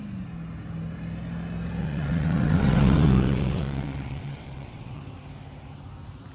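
A car driving past, its engine hum and tyre noise swelling to a peak about two and a half seconds in and fading away over the next two seconds.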